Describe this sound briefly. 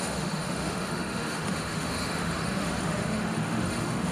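Motorcycle and other road-vehicle engines passing at a level crossing.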